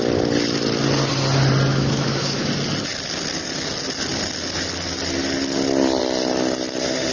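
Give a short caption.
Four-stroke brush cutter with a Honda GX engine running under throttle, its nylon trimmer line cutting short grass. The engine pitch rises and falls several times as the throttle is eased off and opened again.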